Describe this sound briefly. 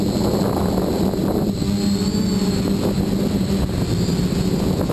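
Dead Cat 450 quadcopter's motors and propellers running steadily, picked up by the onboard camera.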